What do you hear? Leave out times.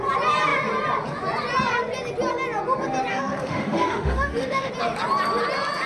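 Children shouting and calling out over each other.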